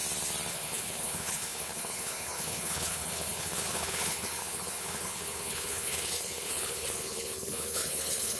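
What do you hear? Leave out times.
Backpack brush cutter engine running steadily while its cutting head works through dense weeds, the engine note drifting slightly up and down.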